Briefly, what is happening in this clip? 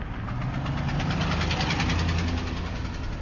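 Car driving slowly, heard from inside: a steady low engine and tyre rumble with road hiss.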